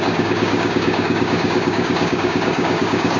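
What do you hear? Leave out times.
An engine running steadily at idle with a fast, even chug that does not change.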